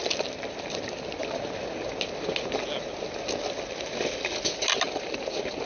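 A Mitsubishi Pinin's tyres rolling slowly over loose rocks, with stones crunching, clicking and cracking under the wheels over the steady low rumble of the moving car. About four and a half seconds in, a stone gives a loud, sharp double crack.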